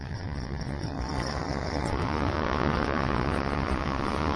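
Road traffic noise: a rushing hiss of a vehicle on the road that swells about two seconds in and stays loud, as of a car passing close. Faint rapid chirping of insects is heard in the first couple of seconds.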